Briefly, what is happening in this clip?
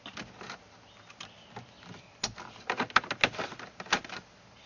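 Irregular plastic clicks and snaps as small dash switches and their wiring connectors are pushed back into the instrument panel trim of a 4th-gen Nissan Maxima, in scattered clusters.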